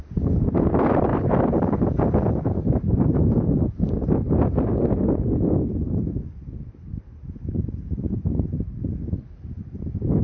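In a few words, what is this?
wind noise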